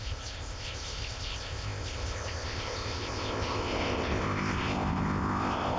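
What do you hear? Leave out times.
Outdoor ambience.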